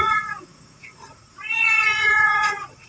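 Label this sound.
cat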